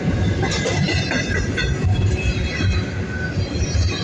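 Double-stack intermodal container cars rolling past, a steady low rumble of steel wheels on rail. A cluster of sharp clicks comes about a second in.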